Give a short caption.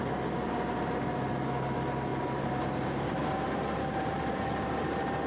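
Army duck (DUKW amphibious vehicle) engine running steadily as the boat cruises across the lake: a constant drone with a faint drifting whine over it.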